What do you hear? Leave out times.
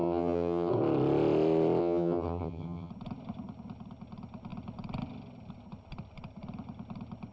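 Several motorcycle engines running and revving on an old, dull-sounding film soundtrack.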